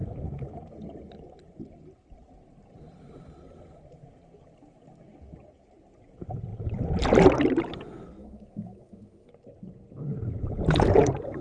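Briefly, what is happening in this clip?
Scuba divers exhaling through their regulators, heard through an underwater camera housing.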